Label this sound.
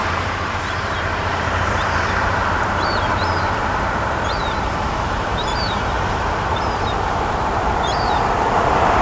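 traffic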